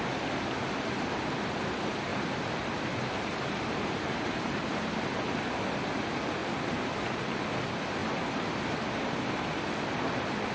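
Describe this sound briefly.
Heavy rain falling steadily: a dense, even hiss, with no single drops or thunder standing out.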